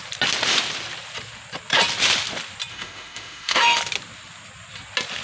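Freshly sharpened egrek, a sickle blade on a long pole, cutting into the stalks of oil palm fronds: about five crunching cuts a second or so apart, one with a brief metallic ring.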